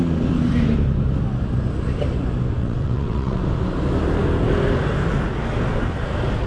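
Motor scooter engine running steadily at low road speed, with road and wind noise on the microphone.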